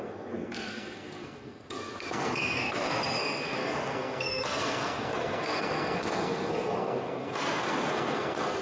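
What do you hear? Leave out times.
Badminton doubles rally: rackets smacking the shuttlecock again and again, echoing in a large hall, with short squeaks of court shoes between the hits.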